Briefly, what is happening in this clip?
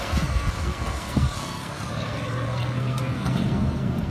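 Wind buffeting the phone's microphone in low rumbles.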